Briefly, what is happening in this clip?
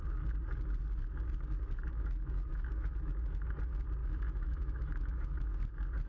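Steady wind rush and rumble on the camera microphone of a moving bicycle, with road noise from the tyres; it holds even and unbroken throughout.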